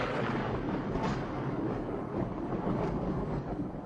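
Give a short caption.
Thunder.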